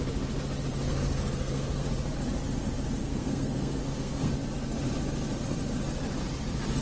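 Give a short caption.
Helicopter in flight, its engine and rotor making a loud, steady drone with a strong low hum.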